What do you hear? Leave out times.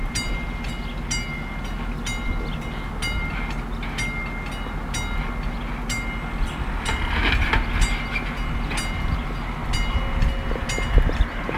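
Level-crossing warning bell.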